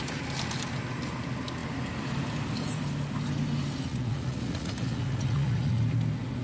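A vehicle engine idling with a steady low hum that swells a little in the second half, under scattered small clicks and paper rustles from people eating.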